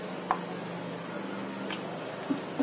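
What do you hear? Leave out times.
Wooden rolling pin rolling out gram-flour dough on a wooden board, with a few light knocks of the pin on the board, over a steady low hum.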